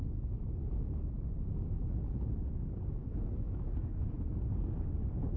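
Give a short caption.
Steady, loud wind buffeting a GoPro Fusion camera's microphone: a low rumbling noise that holds without a break and has no distinct engine tone in it.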